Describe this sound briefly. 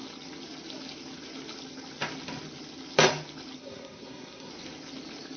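Chicken and jackfruit curry simmering in a cast-iron kadai, a steady bubbling hiss.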